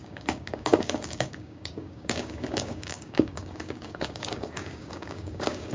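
Foil Pokémon booster pack wrappers crinkling as they are handled and opened, a busy run of irregular crackles.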